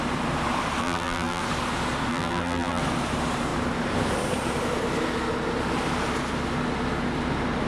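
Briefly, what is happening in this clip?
Steady roar of highway traffic, police cars and other cars passing below at speed.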